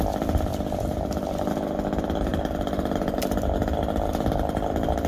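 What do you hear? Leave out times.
Chainsaw running up in the tree. It runs at a low, steady note.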